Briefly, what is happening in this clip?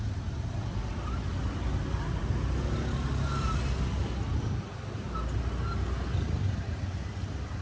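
Motorbike engine running steadily at low speed, heard from on the bike, over the noise of surrounding car traffic.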